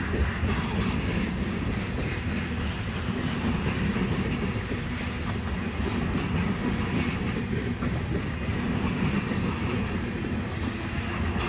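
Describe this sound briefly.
Loaded freight cars of a trash train rolling past close by: steady, loud running noise of steel wheels on the rails, with a dense clatter of clicks from the wheels and couplings.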